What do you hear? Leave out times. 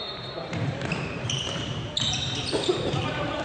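Futsal game on an indoor court: players shouting and calling to one another, echoing in a large sports hall, with the ball being kicked and bouncing on the wooden floor.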